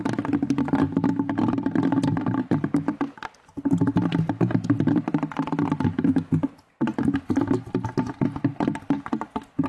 Sound effects > Natural elements and explosions
rain drop
recorded at mobil phone
drop, phone